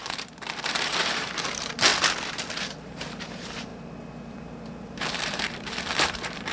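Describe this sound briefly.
Clear plastic poly bags crinkling and rustling as hands open them and pull clothing out, in three stretches with quieter pauses between.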